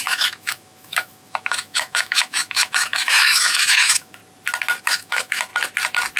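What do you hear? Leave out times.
Pressed eyeshadow being scraped and crumbled out of a makeup palette's pans with a pointed tool: rapid dry scratching and crackling in spells, with a few short pauses.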